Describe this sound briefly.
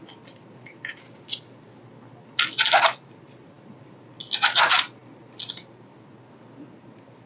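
Chef's knife slicing through a seared flank steak and scraping on a plastic cutting board: a series of short scratchy strokes.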